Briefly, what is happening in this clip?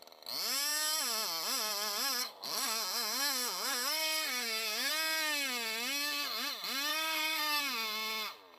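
Two-stroke chainsaw running at high revs and cutting into a large tree trunk, its pitch repeatedly sagging and recovering under load.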